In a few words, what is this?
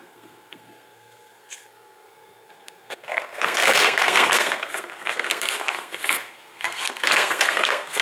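plastic bag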